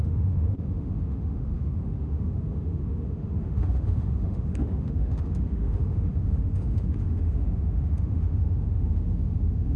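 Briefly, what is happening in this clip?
Cabin sound of an Airbus A320's landing roll: a loud, steady rumble from the engines and the wheels on the runway, with a faint engine whine.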